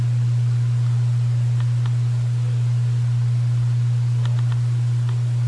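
A steady low-pitched hum, one pure tone held without change, with a few faint clicks over it.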